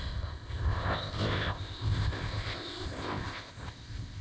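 XLPower 550 radio-controlled helicopter flying overhead, its rotor and motor sound rising and falling in pitch as it manoeuvres. The loudest swell comes about one and a half seconds in.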